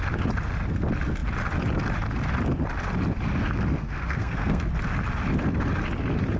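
Wind buffeting the microphone during a fast mountain-bike descent, over the tyres running on rough ground, with frequent short knocks and rattles from the bike.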